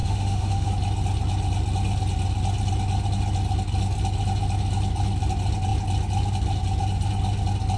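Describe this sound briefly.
Single-turbo Chevrolet Silverado V8 cold-starting.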